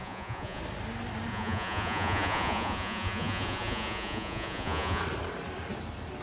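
Road traffic: vehicles running past on the street, over a low engine hum, with one passing swelling up about two and a half seconds in.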